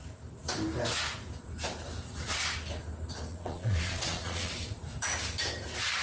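Hand work under a car during an oil change: a series of short scraping, rustling strokes, about one a second, with light clatter of tools or parts.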